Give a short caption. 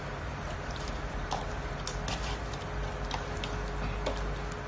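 Bare hands squishing and turning fish pieces in a thick, oily spice marinade in a bowl: irregular wet squelches and small clicks. A steady background hum runs underneath.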